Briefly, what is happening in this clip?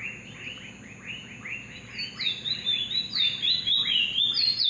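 Caged Trinidad bullfinch (chestnut-bellied seed finch) singing.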